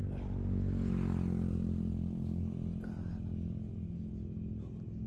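A motor engine running with a steady drone, growing louder about half a second in and easing off again.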